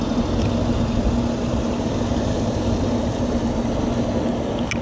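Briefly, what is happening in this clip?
A steady low mechanical hum holding one constant tone, like a motor running.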